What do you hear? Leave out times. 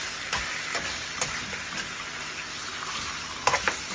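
Raw chicken pieces sizzling in hot olive oil in a nonstick pan, with a plastic spoon stirring and scraping them among sautéed garlic and onions.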